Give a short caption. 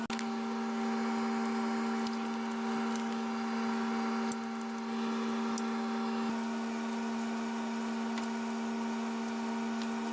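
A steady, even machine hum with several faint short clicks over it.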